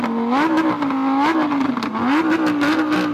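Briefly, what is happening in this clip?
Lamborghini Huracán Performante's V10 being revved hard over and over.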